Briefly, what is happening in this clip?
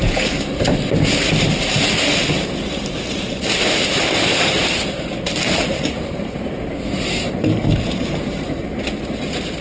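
Plastic trash can liner rustling as it is fitted into a wastebasket, among scattered knocks and bumps of handling.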